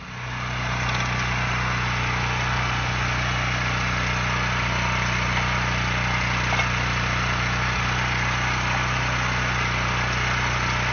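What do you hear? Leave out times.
The gasoline engine of a BCS 732 two-wheel walking tractor runs steadily while driving a rotary plow that throws soil to raise a bed.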